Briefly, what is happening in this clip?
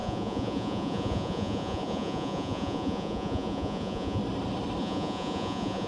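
Velocity S-FG's 180 hp engine and pusher propeller droning steadily, heard inside the cabin.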